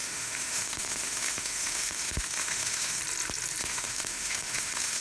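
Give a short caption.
Garlic frying in hot oil in an aluminium pot, stirred with a wooden spatula.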